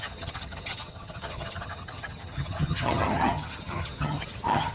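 Cocker spaniels making short excited greeting noises: a couple of brief rough sounds about three seconds in and a sharper, louder one near the end.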